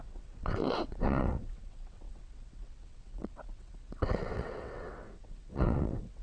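A man sniffling and breathing out shakily, close to tears: two sharp sniffs about a second in, then a long sighing breath and another sniff near the end.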